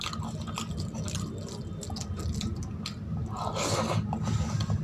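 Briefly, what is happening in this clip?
Close-miked eating sounds: chewing with wet mouth smacks, and the squishing of fingers mixing rice into curry on a steel plate, with many irregular sharp clicks.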